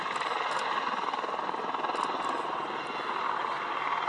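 Boeing AH-64D Apache helicopter flying close by, its main rotor and twin turbine engines making a loud, steady noise.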